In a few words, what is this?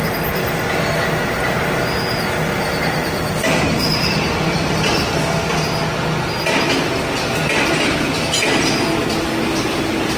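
factory machinery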